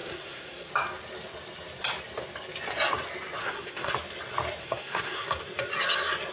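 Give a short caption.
Spatula stirring fresh cream into fried masala in a nonstick kadhai: scrapes and light clicks against the pan over a faint sizzle. The stirring is kept up so the cream does not stick to the kadhai.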